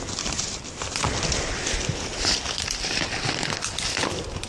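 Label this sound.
leaf rustling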